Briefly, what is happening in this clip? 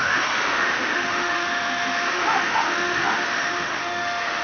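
Upright vacuum cleaner running steadily as it is pushed over carpet, with a steady whine over its rushing noise.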